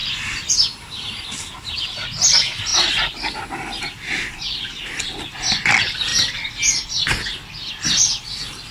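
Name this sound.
bird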